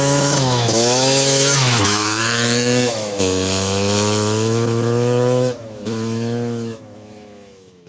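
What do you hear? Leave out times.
A small motor scooter engine revving in several runs, its pitch rising and falling between them.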